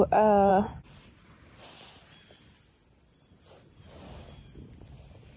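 Crickets chirring steadily: a faint, high-pitched, unbroken drone.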